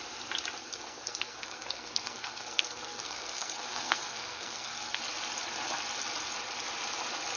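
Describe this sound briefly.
Breaded catfish nuggets deep-frying in hot oil: a faint, steady sizzle with many small scattered pops and crackles.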